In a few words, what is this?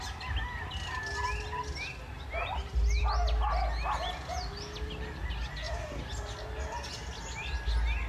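dove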